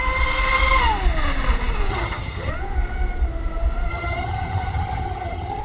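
Electric RC powerboat with a Neu 2230 brushless motor whining as it runs across the water on a gentle low-speed test run. The whine holds steady, drops in pitch about a second in, then picks up again and rises slowly.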